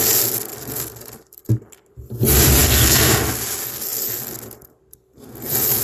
Sound effects > Objects / House appliances
FOODIngr-Samsung Galaxy Smartphone, CU Rice, Scoop, Dig Nicholas Judy TDC
Rice scooping and pouring.
foley, Phone-recording, pour, rice, scoop